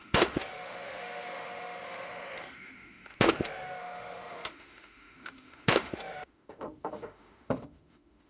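Paslode XP cordless framing nailer, a combustion nailer run on a fuel cell, firing three nails into a truss's bottom chord. Each shot is a sharp crack followed by a steady whine from the nailer's fan. The whine runs about two seconds after the first shot and shorter after the later ones, and drops in pitch as it stops. A couple of lighter wood knocks come between the shots.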